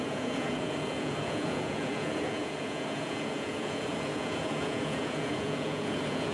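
Steady jet engine and airflow noise inside the cargo hold of a military transport aircraft in flight, a dense, even rush with faint steady whines on top.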